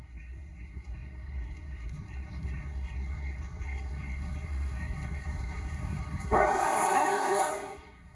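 CN diesel freight locomotive approaching, its engine and wheels rumbling louder and louder, then one short blast of its multi-note air horn, about a second and a half long, some six seconds in.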